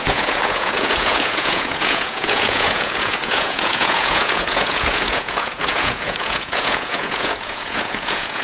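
Pink butcher paper crinkling and rustling as it is folded and pressed tightly around a pork butt: continuous crackly paper handling that grows gradually quieter near the end.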